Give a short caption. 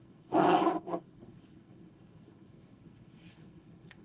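A glass and a small hand-held espresso maker being handled on a tabletop.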